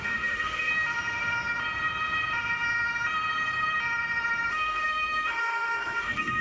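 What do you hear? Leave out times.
German ambulance two-tone siren (Martinshorn) sounding, alternating steadily between a high and a low tone, over road traffic.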